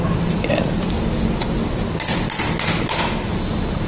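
Four quick, sharp taps about a third of a second apart: a hand patting a hook-and-loop sanding disc onto the backing pad of a Makita random orbital sander to make it grip.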